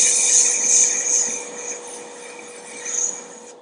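Airbrush spraying paint: a steady hiss of air, loudest for the first second and a half, then softer as the trigger is eased. It cuts off abruptly shortly before the end.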